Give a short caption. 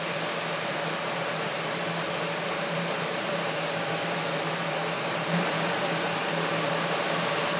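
Rows of ring doubling frames running, a loud, steady whirr of many spinning spindles with a constant low hum underneath.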